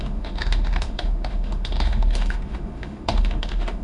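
Typing on a computer keyboard: a quick, uneven run of keystrokes, several a second, with a brief lull shortly before the end.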